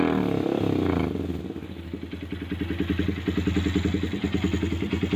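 Yamaha Vixion R's single-cylinder engine running through a Pro Liner TR1 full-system aftermarket exhaust. A brief rev at the start falls back, and the engine settles into a rapid, even idle pulse.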